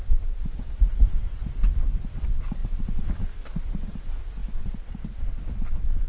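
Wind rumbling on the microphone, with irregular footsteps on a trail.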